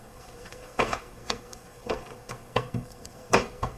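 A deck of tarot cards being shuffled by hand: a run of irregular soft slaps and snaps of the cards, starting about a second in, the loudest near the end.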